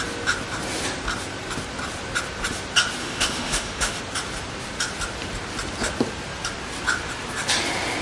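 A felt-tip marker coloring on paper: soft, irregular scratchy strokes with small ticks, several a second.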